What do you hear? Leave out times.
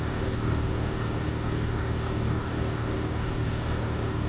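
A Cessna 172's piston engine and propeller drone steadily in flight, heard inside the cabin.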